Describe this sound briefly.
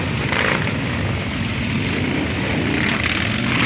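A procession of large cruiser motorcycles riding past one after another, their engines running loudly, with revs rising and falling as individual bikes pass.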